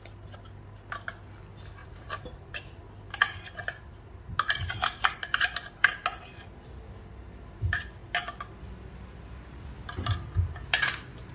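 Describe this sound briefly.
Scattered clicks and scrapes of an opened tuna tin being handled and emptied into a stainless steel mixing bowl.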